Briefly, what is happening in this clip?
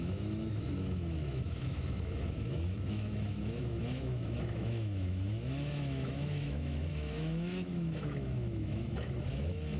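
Race car's engine heard from inside its stripped, caged cabin, revved up and down over and over while the car waits and creeps forward.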